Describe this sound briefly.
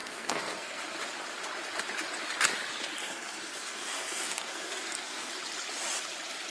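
Shallow rocky woodland stream running and trickling over stones, a steady rush of water.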